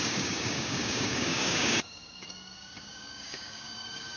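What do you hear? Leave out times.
A train passing close along a station platform, a loud, even rush of wheel and running noise.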